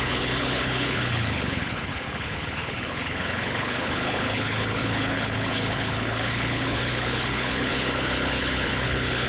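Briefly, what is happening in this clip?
Motorcycle engine running at low, steady road speed.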